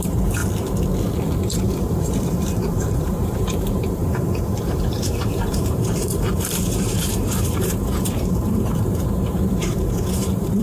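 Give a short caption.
Close-up chewing of a person eating a sushi burrito.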